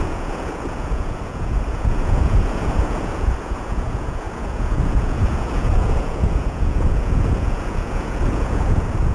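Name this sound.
wind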